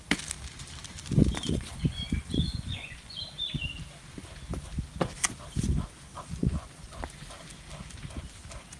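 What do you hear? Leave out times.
Outdoor garden ambience with a steady low rumble and a few soft thumps.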